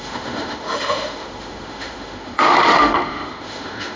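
Cookware being handled while an omelette is turned out of a nonstick frying pan onto a steel plate: quiet shuffling, then one loud metal clank with a brief ring about two and a half seconds in.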